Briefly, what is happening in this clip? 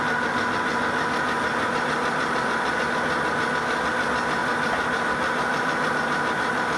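Heavy-duty all-geared vertical milling machine running, giving a steady whine of several even tones over a constant mechanical noise.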